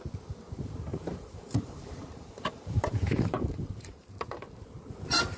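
Honey bees buzzing at an opened wooden hive, with a few light knocks on wood, the sharpest about one and a half, two and a half and three seconds in.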